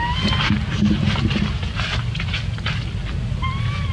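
Baby macaque giving short rising squeaks, one just after the start and one near the end, over a faint crackle of dry leaves. Two soft knocks about a second in are the loudest sounds.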